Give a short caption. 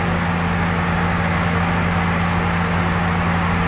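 Steady low hum with hiss underneath, the background noise of the recording, with no distinct sounds.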